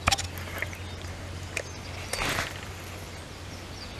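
A faint click, then about two and a half seconds in a short rushing whirr of a baitcasting reel paying out line as a frog lure is cast.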